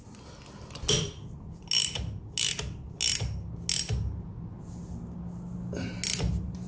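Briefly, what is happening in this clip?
A hand-held spark plug socket wrench ratcheting as a new spark plug is tightened by hand into a motorcycle cylinder head.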